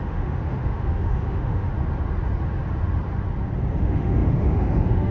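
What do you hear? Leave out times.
Car driving along a road: steady road and tyre noise with a low rumble, swelling and easing a little as the road changes.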